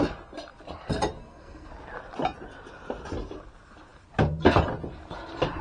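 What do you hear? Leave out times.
Old metal items being handled: a series of separate clanks, knocks and thuds.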